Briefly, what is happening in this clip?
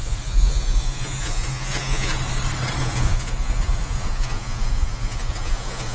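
An aerosol paint can spraying in a steady hiss from a wheeled field line-marking machine as it is pushed over grass, with scattered clicks and rattles from the cart. A steady low rumble runs underneath.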